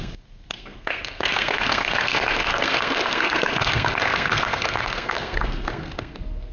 refrath, waldorfschule, aula, vorspiel - refrath, waldorfschule, aula, vorspiel 04
alljährliches klavier vorspiel der Klavierschüler in der schulaula.hier: die weihnachtslieder auswahl
soundmap nrw - weihnachts special - der ganz normale wahnsinn
social ambiences/ listen to the people - in & outdoor nearfield recordings